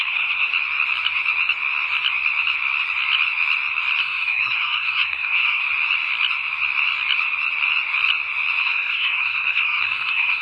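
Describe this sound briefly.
A dense, steady chorus of many frogs calling at once, a continuous pulsing trill with no pauses.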